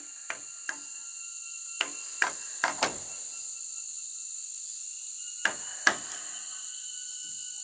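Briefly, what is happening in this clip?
Irregular sharp wood-on-wood knocks of roof-frame timbers being worked and fitted.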